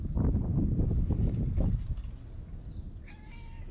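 A cat meows once, briefly, near the end. Low rumbling noise comes before it, during the first couple of seconds.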